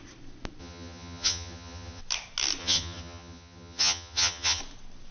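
Red plastic liner being peeled off 3M double-sided tape on the back of a plastic logo: a series of short, scratchy rips, with a sharp click about half a second in.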